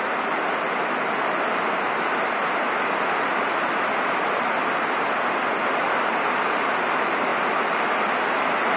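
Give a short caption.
Heavy rain falling steadily and drumming on a roof, an even hiss of water with no let-up.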